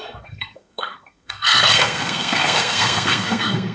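Eating noises at a table of instant noodles: forks against plates, then a continuous noisy stretch of eating sounds from about one and a half seconds in, after a brief drop-out.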